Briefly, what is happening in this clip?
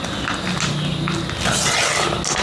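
Metal spoon scraping and clinking against a stainless-steel pan in irregular strokes as cooked rice is stirred and mixed in.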